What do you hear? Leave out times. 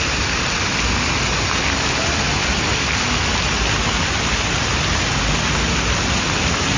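Steady rushing splash of fountain jets falling into a pool, mixed with the low rumble of city traffic.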